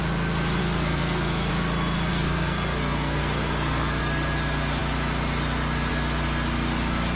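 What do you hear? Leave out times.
Wood-Mizer LT35 band sawmill running steadily, its engine under load as the band blade saws through a red oak quarter.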